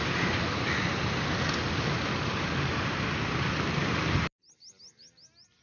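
Loud steady roadside traffic noise that cuts off suddenly about four and a half seconds in. After that, a small bird chirps quickly about six times.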